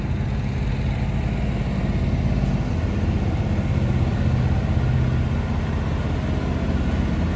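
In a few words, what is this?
truck engine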